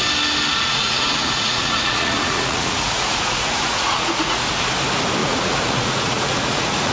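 Man-made waterfall pouring down the facade of a high-rise hotel: a steady, heavy rush of falling water.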